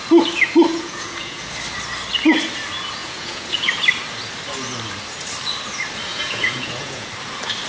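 Outdoor ambience with a few short, sharp bird calls: two close together about half a second in, another at about two and a half seconds, and fainter chirps around four seconds.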